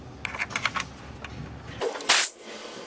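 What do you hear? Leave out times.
Scattered clicks, knocks and light rattles of hands working hoses, plastic clips and wiring connectors in a truck engine bay.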